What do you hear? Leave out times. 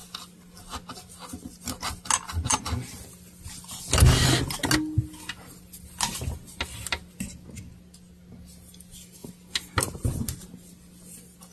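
Small irregular clicks, taps and scraping of a pipe cleaner being worked around the inside of a Kenmore sewing machine to clear dust.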